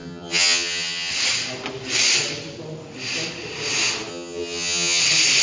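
Compressed air hissing from an air blow gun pressed to a port of a BMW diesel's oil-to-coolant heat exchanger, in several short blasts and then a longer, louder one near the end. The air is pressure-testing the cooler for a leak between its oil and coolant sides, at around 5 bar.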